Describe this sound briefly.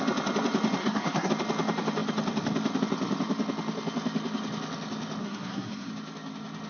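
Two-bladed helicopter flying overhead with a slung line, its rotor giving a fast, steady chopping beat over the turbine noise.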